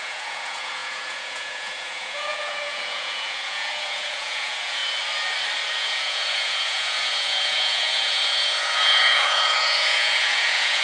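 H0-scale model train, an SU46 diesel locomotive model hauling freight wagons, running on the track: a whine of several thin tones over a rolling rush that grows louder as it approaches and is loudest as it passes close by about eight and a half seconds in.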